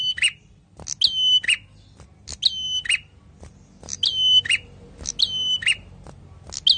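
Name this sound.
tailorbird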